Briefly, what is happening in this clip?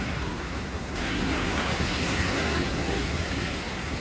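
Heavy sea surf breaking over rocks: a continuous rush of churning water.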